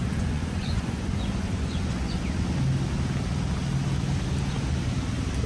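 City street ambience in the rain: a steady hiss of rain and wet traffic with a low engine rumble underneath. Short, faint, high chirps come and go every half second or so.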